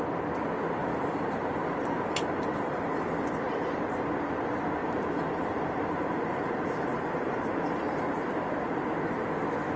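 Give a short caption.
Steady cabin noise of an Airbus A319 in flight: the even hum and rush of the jet engines and airflow, heard from a window seat beside the wing engine, with a few faint ticks.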